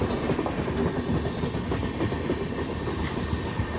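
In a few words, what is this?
train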